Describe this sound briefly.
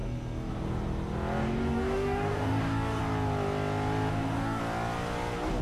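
Aston Martin V8 Vantage GT4 race car's V8 engine heard from inside the cockpit, pulling hard through the gears. The pitch climbs and drops back at each upshift.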